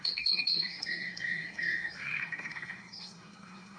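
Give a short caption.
Caged canary singing: a fast rattling trill.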